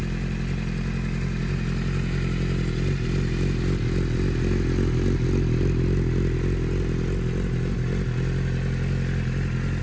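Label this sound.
motorcycle engine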